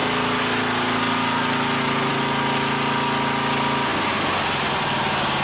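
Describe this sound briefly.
Kawasaki FC420V 14 hp single-cylinder engine on a walk-behind mower running steadily, run after an oil change so the new oil fills the filter.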